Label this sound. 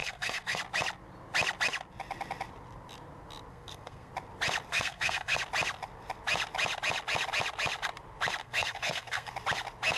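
airsoft gun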